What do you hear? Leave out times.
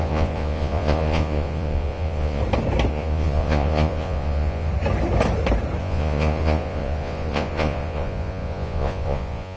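Narrow-gauge train passing close by.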